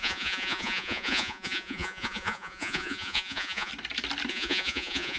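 Wire whisk beating thin liquid egg-yolk and milk batter in a stainless steel bowl: a rapid, continuous clatter of the wires clicking and scraping against the metal.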